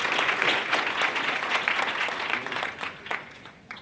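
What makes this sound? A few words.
applause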